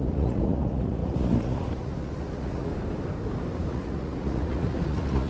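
Heavy ocean swell surging and breaking against a sandstone rock ledge, a steady wash of surf that swells louder a couple of times, with wind buffeting the microphone.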